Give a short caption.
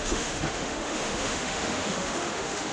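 Whitewater river rapids rushing continuously around a kayak, heard from the boat itself.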